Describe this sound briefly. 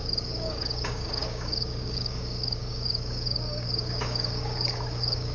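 Steady chorus of insects, a high pulsing trill, over a low steady hum, with a few faint short chirps and ticks now and then.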